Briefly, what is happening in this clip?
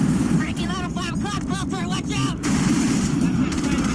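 Film battle soundtrack: bursts of heavy machine-gun fire from a B-17's waist guns over the steady drone of the bomber's piston engines.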